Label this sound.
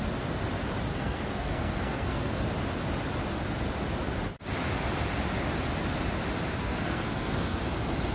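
waterfall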